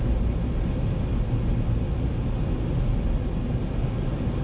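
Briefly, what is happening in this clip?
A car driving along a road, heard from inside the cabin: a steady low rumble of tyre and engine noise.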